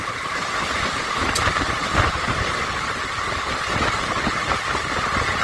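Passenger train running along the track, heard from on board: a steady rumble and noise of the moving coach, with a few low thumps.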